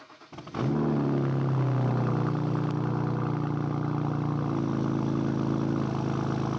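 2007 BMW 328i's 3.0-litre inline-six cranking for about a second, then catching with a brief flare of revs and settling to a steady idle, heard at the exhaust tailpipe. It is the first start after a blown ignition coil was replaced to cure a misfire.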